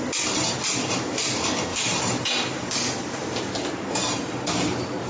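Hand-held spark gas lighter clicking again and again at the stove burner while the gas is being lit, with sharp irregular clicks about two a second.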